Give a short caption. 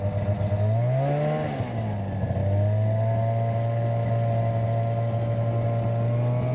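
Arctic Cat Jag 440 snowmobile's two-stroke engine running at steady speed.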